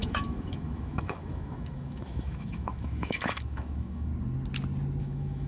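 Hand-handling noises around a cardboard box: scattered short clicks and taps, with a cluster of sharper knocks around the middle, over a faint low hum.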